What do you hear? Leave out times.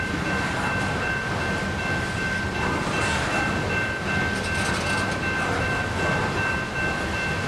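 Loaded coal hopper cars rolling past at a grade crossing, wheels rumbling and clacking over the rail joints.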